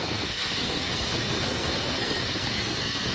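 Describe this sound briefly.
Sawmill band saw cutting lengthwise through a thick teak beam as it is pushed past the blade: loud, steady machine noise that starts abruptly.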